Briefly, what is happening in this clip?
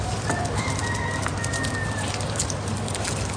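Gloved hands handling and flexing a clear plastic airbrush air hose: soft rubbing and light clicks with a few faint short squeaks.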